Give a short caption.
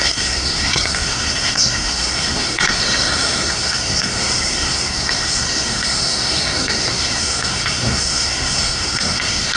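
Steady high-pitched insect chorus with a pulsing trill.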